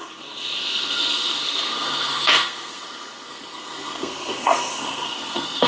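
A few clicks of small objects being handled over a faint hiss: one sharp click about two and a half seconds in, then two lighter ones near the end.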